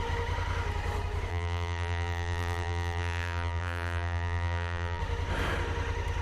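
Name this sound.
motorcycle engine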